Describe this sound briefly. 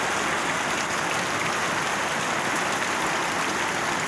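Heavy typhoon rain pouring steadily onto pavement, an unbroken hiss of rain.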